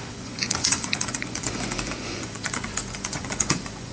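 Typing on a computer keyboard: scattered light keystroke clicks, with a sharper pair of clicks about a second in.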